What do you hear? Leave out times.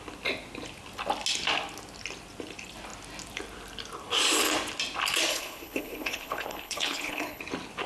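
A person eating instant noodles in spicy broth: slurping and chewing.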